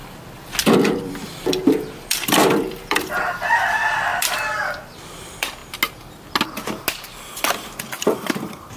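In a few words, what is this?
rooster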